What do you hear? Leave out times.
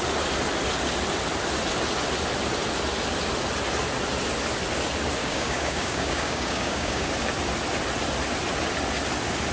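Heavy rain falling steadily on a paved courtyard, with water pouring off a roof edge in streams; an even, unbroken rush.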